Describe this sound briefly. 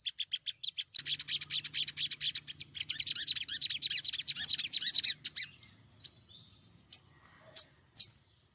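Female olive-backed sunbird calling.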